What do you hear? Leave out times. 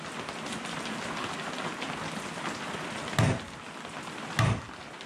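Short sledgehammer striking the ends of round poplar legs, driving them into holes in a half-log saw-horse beam.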